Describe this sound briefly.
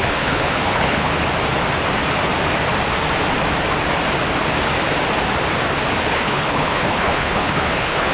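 A river rushing steadily over rocks, an even hiss that does not change.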